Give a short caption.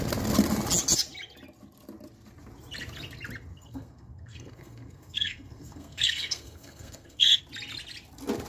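Budgerigars chirping in their cages.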